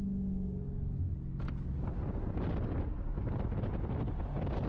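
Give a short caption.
Dodge Charger SRT's V8 engine accelerating hard, heard from inside the cabin.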